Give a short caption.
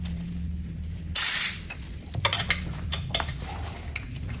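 Metal fittings of a shop compressed-air hose clicking as it is coupled to the cylinder adapter.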